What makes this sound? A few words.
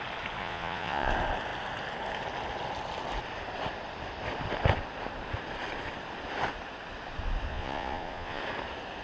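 creek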